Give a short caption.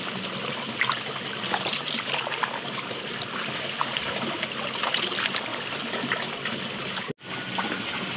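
Water splashing and sloshing as napa cabbage leaves are washed by hand in a basin, over a steady trickle of running water.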